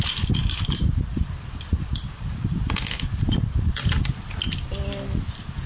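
Loose plastic Rubik's cube pieces clicking and clattering as they are handled, knocked on a wooden tabletop and snapped together by hand: irregular small clicks and knocks.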